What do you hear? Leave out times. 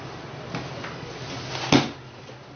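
A marker tapping and scratching on a whiteboard as words are written.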